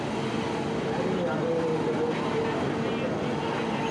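Indistinct distant voices over a steady background hum, with no clear words.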